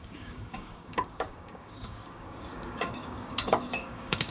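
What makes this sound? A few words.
ratchet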